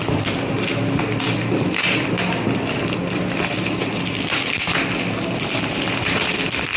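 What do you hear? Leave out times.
Plastic packaging and bubble wrap crinkling and crackling in irregular bursts as it is pulled open by hand, with a few dull thumps as the box and inserts are handled.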